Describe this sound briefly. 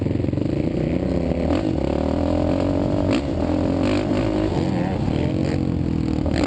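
Sport quad's engine at race pace, revving up and falling back over and over as the throttle is worked through corners and jumps and the gears change, with clattering jolts over the bumps.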